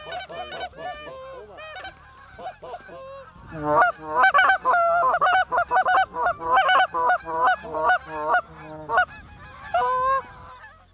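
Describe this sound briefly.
Canada geese honking as a flock circles low.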